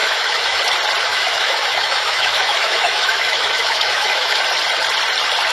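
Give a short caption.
Waterfall: a steady, unbroken rush of falling and splashing water, its sound mostly high with little deep rumble.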